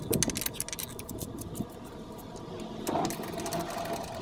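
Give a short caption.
Steel lug nuts clicking and clinking as a wheel is hung on the hub and the nuts are threaded on by hand, with scattered sharp knocks.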